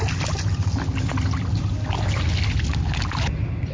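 Water trickling and dripping from a nylon cast net as it is hauled up out of the shallows, with scattered small splashes and a steady low rumble of wind on the microphone.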